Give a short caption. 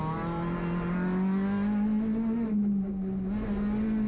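Peugeot 208 R2 rally car's 1.6-litre four-cylinder engine at full stage pace, heard from inside the cockpit.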